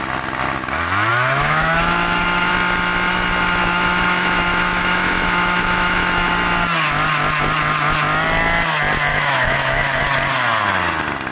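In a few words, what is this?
brush cutter engine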